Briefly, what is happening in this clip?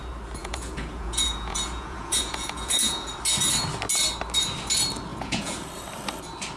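A metal spoon hung on a cord from a chair clinks and rattles against the chair's steel legs as a puppy paws and bites at it. The clinks come irregularly, many of them with a brief bright metallic ring.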